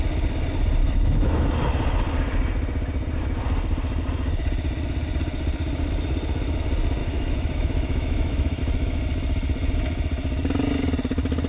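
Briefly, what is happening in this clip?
Off-road motorcycle and sport quad engines idling steadily.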